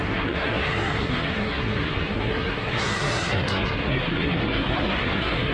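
Steady rushing noise of the creek running through the canyon below the suspension bridge, mixed with wind buffeting the microphone.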